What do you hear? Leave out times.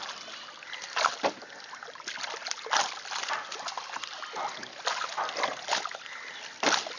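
A dense crowd of tilapia thrashing at the water's surface: a continuous churning splash.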